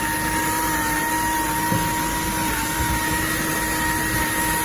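Electric pepper grinder's small motor running at one steady pitch for about five seconds, then cutting off near the end, over the sizzle of vegetables stir-frying in a wok.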